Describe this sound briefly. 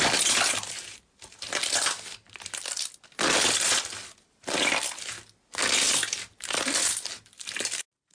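Hands squeezing clear green slime full of air bubbles.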